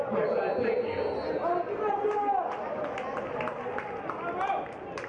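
Men's voices calling out and talking at a football pitch, with several sharp knocks around the middle.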